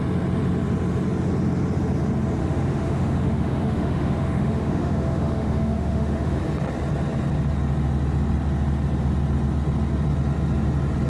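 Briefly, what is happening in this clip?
Single-engine light aircraft's engine and propeller droning steadily at constant pitch through the flight, heard from inside the cockpit.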